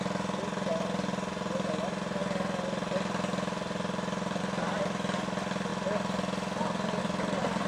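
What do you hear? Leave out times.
A small engine running steadily at one constant speed, with faint voices over it.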